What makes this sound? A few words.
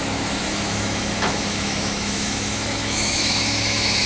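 excavator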